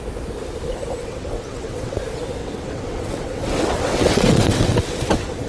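Distant black grouse bubbling faintly at a spring lek, a low steady murmur. About four seconds in, a burst of rustling with a few knocks covers it for a second or two.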